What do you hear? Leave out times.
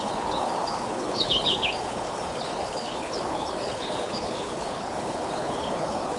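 Small birds chirping on and off.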